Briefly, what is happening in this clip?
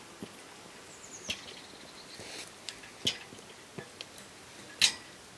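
Scattered faint clicks and clinks of a climber on an iron via ferrata ladder: carabiners and boots knocking on the metal rungs and cable.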